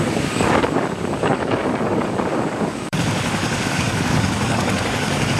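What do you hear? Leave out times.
Boeing CH-47 Chinook twin-turbine tandem-rotor helicopter running on the ground, both rotors turning, with a steady high whine over the rotor noise.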